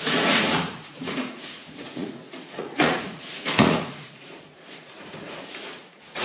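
Cardboard mattress boxes being opened and handled: irregular rustling and scraping of cardboard, with a couple of sharp knocks near the middle.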